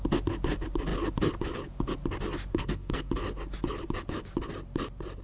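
Pen scratching across paper in quick, irregular strokes, as in handwriting.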